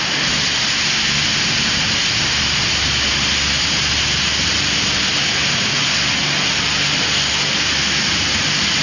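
Pressure-washer jet spraying mud off a buggy: a steady hiss of water with the washer's pump humming underneath, getting slightly louder about half a second in.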